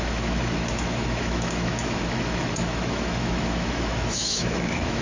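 Steady hum of a running desktop computer, with a few faint mouse clicks over the first three seconds as the partitioning tool is closed. A short, high hiss sounds about four seconds in.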